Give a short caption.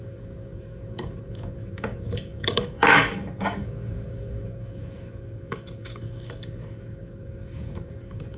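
Scattered hard plastic clicks and clacks of AA batteries being prised out of a worklight's spring-contact battery compartment and set down.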